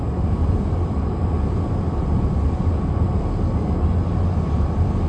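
Steady outdoor background rumble, strongest in the low end, with a faint thin whine above it and no distinct events.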